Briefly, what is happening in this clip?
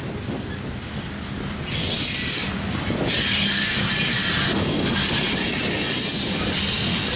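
Double-stack intermodal freight cars rolling past on the rails: a continuous rumble of steel wheels on track.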